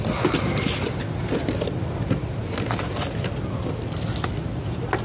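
Handling noise: scattered light clicks and rustling over a steady low hum, with two sharper clicks near the end.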